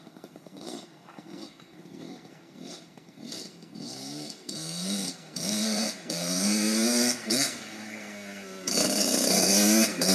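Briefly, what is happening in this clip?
Kawasaki KX60 two-stroke dirt bike engine revving up and easing off over and over, its pitch climbing with each twist of the throttle and falling back. The revs are kept low, short of the power band.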